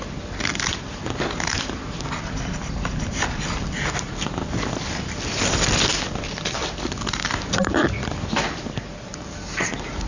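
A fresh-cut rose's stem and leaves handled close up: a few sharp snaps and crunches, with a longer rustle about five and a half seconds in.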